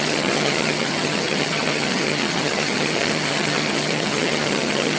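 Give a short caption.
Steady rushing of a river flowing past, an even noise with no change in level.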